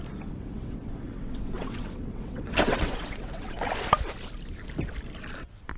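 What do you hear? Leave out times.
A fish shot with a bowfishing arrow thrashing and splashing at the surface beside a kayak as it is hauled in on the line.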